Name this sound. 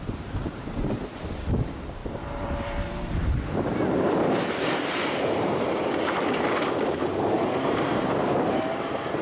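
rally car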